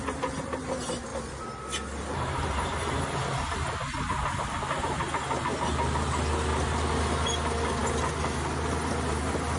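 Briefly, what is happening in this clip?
Diesel engine of heavy earthmoving machinery running steadily.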